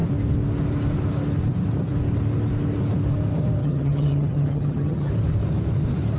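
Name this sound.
tuk tuk engine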